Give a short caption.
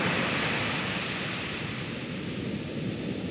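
Rough sea surf: a steady rumble of waves breaking and washing up a sandy beach.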